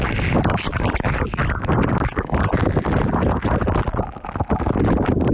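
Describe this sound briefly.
Water rushing along a water slide, with a low rumble and many knocks and bumps as a rider slides down.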